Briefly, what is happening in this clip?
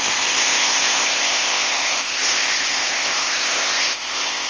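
Angle grinder cutting through green cage mesh.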